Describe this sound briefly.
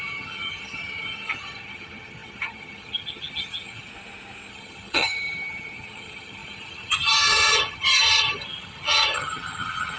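A train horn sounds three short blasts, the last the shortest.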